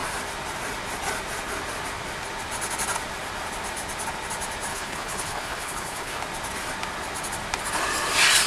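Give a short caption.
Graphite pencil scratching on paper in quick, short sketching strokes, faint throughout.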